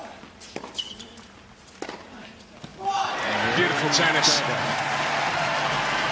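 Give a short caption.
A tennis rally.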